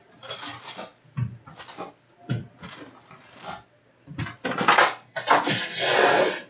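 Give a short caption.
Cardboard trading-card hobby box being opened and its foil packs handled: a string of short taps, scrapes and crinkles.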